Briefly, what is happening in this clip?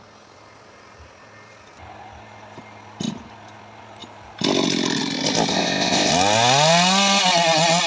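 Chainsaw.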